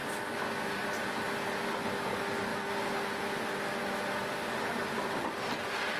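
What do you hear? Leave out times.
JR West 117 series electric train heard from inside the car while running at speed: a steady traction motor and gear whine holding its pitch over the running noise of the wheels on the rails.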